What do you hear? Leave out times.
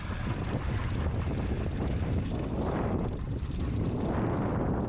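A small boat's outboard motor running steadily, with wind and the churning wake behind the stern.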